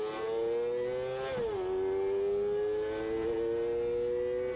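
Kawasaki ZXR250's 250 cc inline-four engine running at very high revs with a shrill, high-pitched note. The pitch climbs steadily, drops sharply about one and a half seconds in, then climbs again and drops once more near the end.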